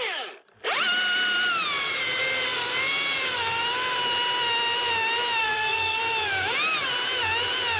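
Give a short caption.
Husqvarna T540iXP battery chainsaw cutting through a pine trunk: a high electric whine that sags and wavers in pitch as the chain loads in the cut.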